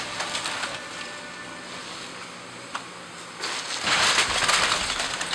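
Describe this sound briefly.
Wood-frame house being torn apart by a Cat hydraulic excavator.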